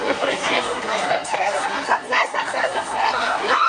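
A crowd of people chattering and calling out all at once, many voices overlapping. Near the end one high voice rises into a long held call.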